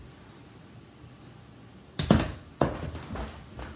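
Feet landing on the floor during jumping jacks: a run of thuds starting about halfway through. The first two are the loudest, and softer ones follow about twice a second.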